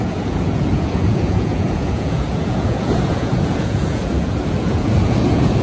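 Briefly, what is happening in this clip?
Sea surf washing on the shore, mixed with wind rushing over the microphone: a steady noise that swells and eases a few times.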